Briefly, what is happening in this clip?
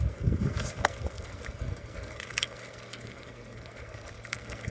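Scattered clicks and rattles with short low rumbles, as of a ride along a paved path, over a low steady hum.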